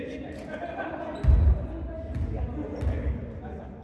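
A basketball bouncing on a hardwood gymnasium floor during play, a few bounces with the loudest about one and a half seconds in, echoing in the large hall, over players' voices.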